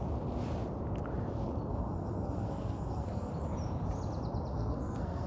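Steady, low outdoor background noise with a dull rumble and no distinct events.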